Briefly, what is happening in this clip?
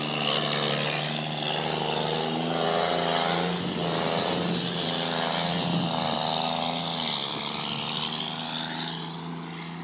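Case IH Puma 180 tractor's turbocharged six-cylinder diesel, straight-piped straight off the turbo, running loud. It fades somewhat as the tractor pulls away.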